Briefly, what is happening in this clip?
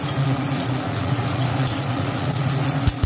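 Onion and capsicum frying and sizzling in oil in a non-stick wok as a dark sauce mixture is poured in and stirred with a wooden spatula.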